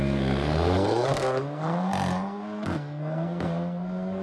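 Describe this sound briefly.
Volkswagen Golf hatchback accelerating hard away.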